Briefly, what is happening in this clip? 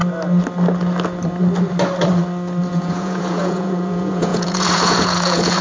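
Red airsoft speed loader being worked to reload BBs: scattered clicks and knocks.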